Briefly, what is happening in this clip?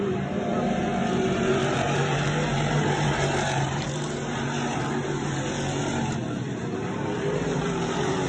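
Dirt-track sportsman modified race car engines running on the oval, a steady drone with pitch rising and falling as the cars pass.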